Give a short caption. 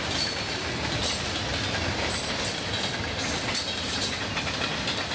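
A freight train led by GE diesel locomotives passing.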